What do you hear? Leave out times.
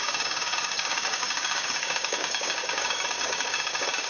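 Power tool run while undoing bolts on an engine being removed.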